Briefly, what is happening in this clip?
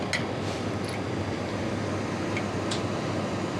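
Steady room hum with a few light clicks and taps from a micropipette and a glass reaction tube being handled.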